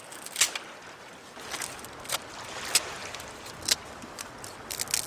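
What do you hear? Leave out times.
Dry twigs snapping and dry straw rustling as kindling is broken and laid out by hand.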